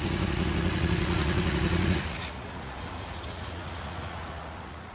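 Yamaha YZF-R1's crossplane-crank inline-four running steadily at idle through a Yoshimura exhaust, until the engine note cuts off abruptly between one and a half and two and a half seconds in. Fainter low background noise follows and fades away.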